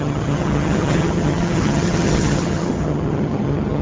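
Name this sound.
ocean waves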